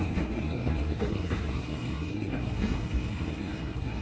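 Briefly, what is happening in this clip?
New York City subway train passing on elevated track.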